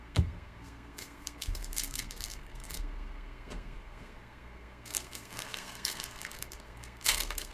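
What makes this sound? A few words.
card pack wrapper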